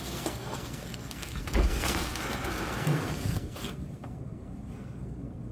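Bubble wrap around a flat-pack package crinkling and rustling as a hand handles it, with one sharp knock about one and a half seconds in; the rustling stops about two-thirds of the way through.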